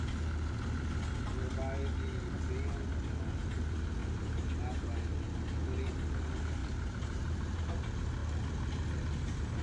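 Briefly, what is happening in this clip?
A large engine running steadily at idle with a deep, even drone that does not change. Faint voices sound in the background.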